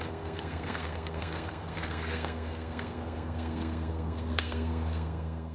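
Footsteps of two hikers rustling and crunching through dry leaf litter over a steady low droning hum, with one sharp crack about four and a half seconds in. The sound fades out at the very end.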